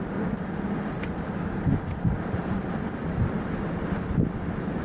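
Road noise inside a moving car: a steady low hum with rushing wind, broken by a few short thumps, the loudest near the end. It cuts off abruptly just before the end.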